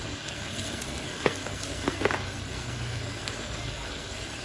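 Coconut-milk pork curry simmering and bubbling in a wok over a gas burner, a steady hiss with a few sharp clicks about one and a half seconds in.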